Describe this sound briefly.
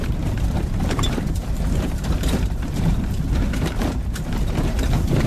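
A car driving over a rough gravel and dirt forest road, heard inside the cabin. Engine and tyres make a steady low rumble, with frequent sharp ticks and knocks from the loose surface and bumps.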